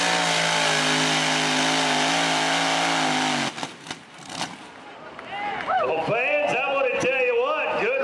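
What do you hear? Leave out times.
Supercharged engine of a two-wheel-drive pulling truck running at high revs under load as it drags the weight-transfer sled.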